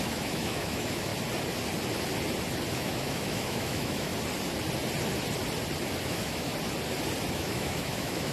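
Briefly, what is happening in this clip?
Fast-flowing whitewater rapids rushing and pouring over rocks in a steady, unbroken rush.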